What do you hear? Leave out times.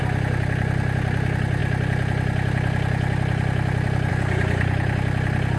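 Massey Ferguson GC1710 sub-compact tractor's three-cylinder diesel engine running steadily.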